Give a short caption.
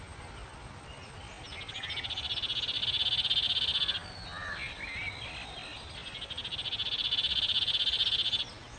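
Common iora singing short sweeping chirps and whistled notes.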